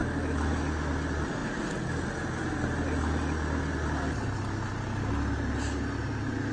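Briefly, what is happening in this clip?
Backhoe loader's diesel engine running as it works, its revs rising and falling.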